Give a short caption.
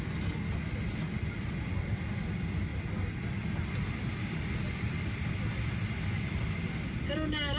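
Airliner cabin noise on the ground: a steady low rumble of the engines and air conditioning with a thin steady whine, as the jet taxis.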